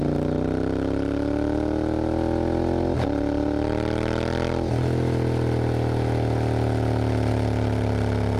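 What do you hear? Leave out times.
Yamaha Tracer 7's parallel-twin engine through a GPR exhaust with the dB-killer removed, under way. The note climbs and falls as the bike accelerates and rolls off, with abrupt breaks at about half a dozen gear changes.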